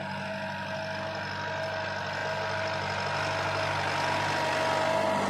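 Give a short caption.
Massey Ferguson 375 tractor's diesel engine running under load as it pulls a disc harrow through ploughed soil, growing steadily louder as it comes closer.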